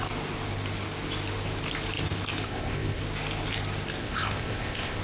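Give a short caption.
Beagle chewing and crunching food, with scattered sharp clicks, over a steady low hum.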